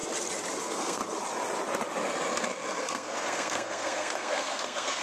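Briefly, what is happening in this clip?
Hard plastic wheels of a small ride-on toy rolling fast down asphalt: a loud, steady rattling rumble, full of clicks.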